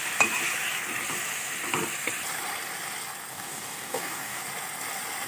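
Spice paste and potato cubes frying in hot oil in a kadai, sizzling steadily while a metal spatula stirs them. The spatula knocks and scrapes against the pan a few times. This is the masala being sautéed (kosha).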